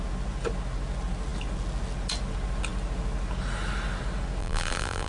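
A man puffing on a cigar: a few faint mouth clicks from drawing on it, one sharper pop about two seconds in. Near the end come two soft breathy exhales of smoke. A steady low electrical hum runs underneath.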